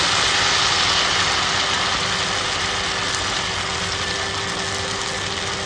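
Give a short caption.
Batter-coated prawn deep-frying in hot oil.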